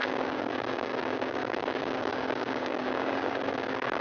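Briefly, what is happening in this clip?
Yamaha XMAX 300 scooter's single-cylinder engine droning steadily at cruising speed under a steady rush of riding wind on the microphone.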